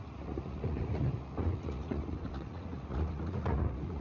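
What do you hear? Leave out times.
Rear-loader garbage truck idling while plastic trash carts and a recycling bin are tipped into its hopper: a string of knocks and thumps from the carts banging on the hopper and trash dropping in.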